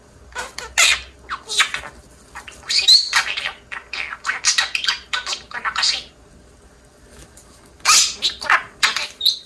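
Pet parakeets, a budgerigar and a green-cheeked conure, calling in short, sharp chirps and squawks, coming in three clusters with brief pauses between.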